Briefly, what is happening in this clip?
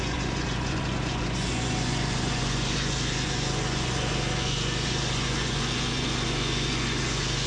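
Lucas Mill swing-blade sawmill's 18 hp Vanguard V-twin engine running steadily as the circular blade cuts lodgepole pine.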